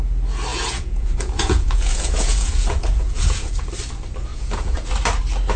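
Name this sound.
cardboard box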